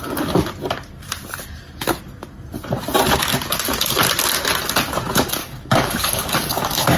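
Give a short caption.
Hands rummaging in a woven bamboo storage box.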